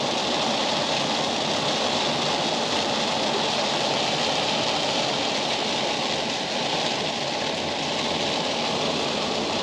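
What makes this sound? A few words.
vehicle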